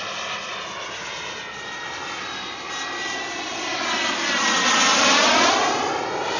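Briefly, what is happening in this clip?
Behotec J55 model jet turbine running in flight: a steady high whine over jet noise.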